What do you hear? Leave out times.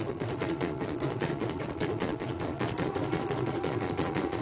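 CNY computerized embroidery machine stitching at speed.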